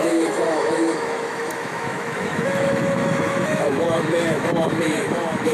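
Indistinct voices over a steady background rumble.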